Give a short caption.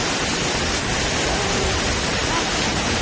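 Heavy rain falling in a steady hiss, with water streaming onto the ground in the last part.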